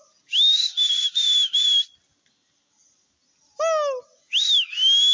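A pigeon flyer's loud, breathy whistles, each coming just after a short falling shout. The first whistle is broken into four blasts; the second swoops up, dips and rises again. These are calls used to drive a flying flock of pigeons higher.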